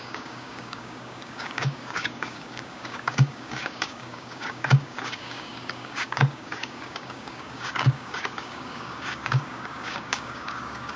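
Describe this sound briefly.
Red-backed Bicycle playing cards being handled and laid face down on a cloth-covered table.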